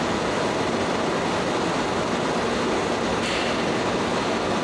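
Steady running noise of a 683-series limited express electric train moving off along the platform, with a short hiss about three and a half seconds in.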